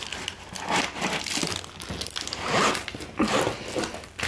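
Plastic packaging crinkling and rustling in short, irregular bursts as a diamond-painting kit's plastic-wrapped rolled canvas is handled and lifted out of its box.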